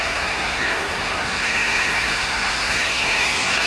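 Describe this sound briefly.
Electric dog grooming clippers running with a steady buzz, the blade just oiled after dog hair caught between the blades.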